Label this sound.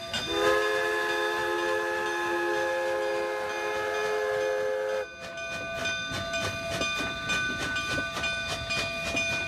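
steam train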